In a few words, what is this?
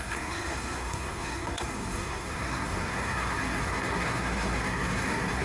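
traffic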